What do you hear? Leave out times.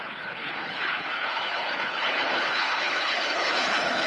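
Boeing 767-300 airliner's twin turbofan engines on landing approach, passing low overhead.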